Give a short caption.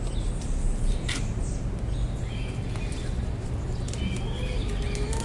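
Small birds chirping intermittently in the background, with a few sharp clicks and soft rustling as a bunch of green onion stalks is pulled apart by hand, over a steady low hum.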